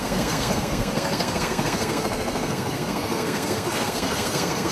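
V-22 Osprey tiltrotor running on the ground with its proprotors turning: a steady rush of rotor and turboshaft engine noise.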